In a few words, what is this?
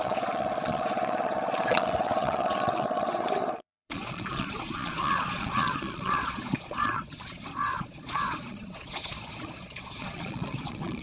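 boat engine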